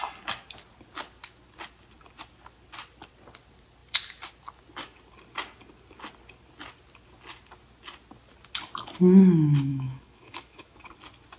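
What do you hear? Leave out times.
A person chewing food with the mouth close to the microphone: many small wet mouth clicks and light crunches.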